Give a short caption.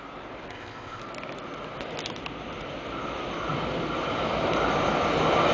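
Electric commuter train approaching the platform, its running noise growing steadily louder as it nears.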